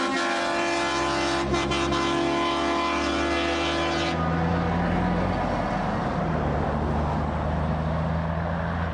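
A heavy truck's air horn blows a long steady chord over the diesel engines of trucks driving past, cutting off about four seconds in. The engine drone of a passing tractor unit carries on after it and fades near the end.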